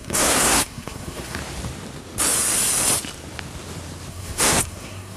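Aerosol hairspray can sprayed onto a section of hair in three short hissing bursts, the middle one the longest.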